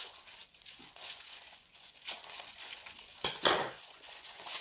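Packaging crinkling and rustling as it is handled, in short irregular strokes, with one louder crinkle about three and a half seconds in.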